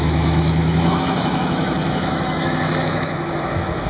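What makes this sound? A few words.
vehicle engine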